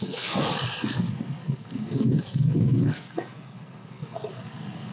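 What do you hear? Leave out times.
Gusty wind buffeting the microphone, with sea water washing and splashing against a concrete breakwater.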